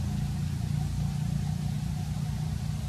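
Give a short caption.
A motor vehicle engine runs steadily in a low rumble, with scattered clicks and two short rustles.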